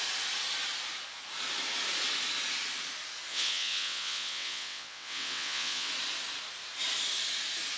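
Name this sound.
steam locomotive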